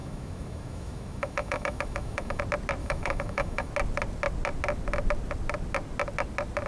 geesow: salveymühle - the city, the country & me: fence
stormy evening, fence rattling in the wind
the city, the country & me: january 3, 2014
Gartz, Germany, 3 January 2014